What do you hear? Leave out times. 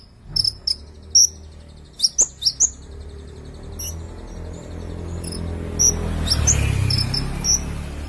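Caged kolibri ninja (konin) sunbird singing.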